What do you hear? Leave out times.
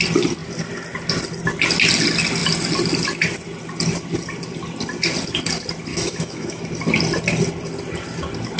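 Thin stream of cold water running from a bathroom sink faucet into the basin and down the drain, chasing sulfuric acid poured into a slow drain.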